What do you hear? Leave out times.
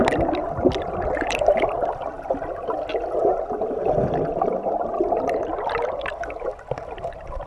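Muffled, churning underwater noise of river water and bubbles heard through a camera's waterproof housing, with scattered sharp clicks and knocks.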